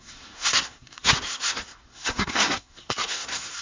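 Footsteps of a person in sneakers walking on an asphalt path: short scuffing steps about once a second, with a couple of sharper taps.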